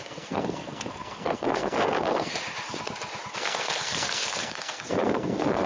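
Wind buffeting the microphone in uneven gusts, over the noise of a tractor and its mounted implement moving across a tilled field.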